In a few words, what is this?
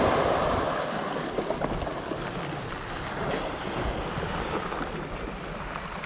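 sea waves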